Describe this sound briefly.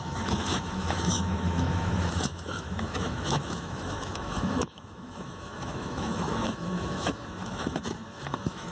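Pleated cabin air filter being pushed and worked into its plastic housing in a Renault Clio: uneven scraping, rustling and knocking of the filter frame against the plastic, with a few sudden drops in level.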